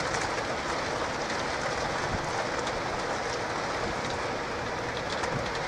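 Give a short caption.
Steady rain falling on the nest-box ledge, with scattered drops ticking.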